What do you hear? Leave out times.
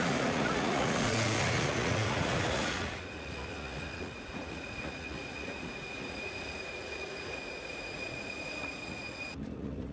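Paris Métro train moving through a station.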